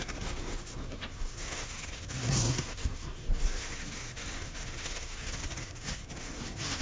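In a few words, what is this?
dusting brush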